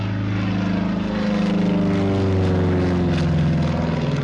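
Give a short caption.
Republic P-47D Thunderbolt's 18-cylinder Pratt & Whitney R-2800 radial engine and propeller on a low flyby.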